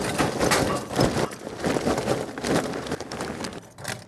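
Lump charcoal poured from a bag into a ceramic kamado grill's firebox: a dense clatter of pieces tumbling in that thins to scattered clinks near the end.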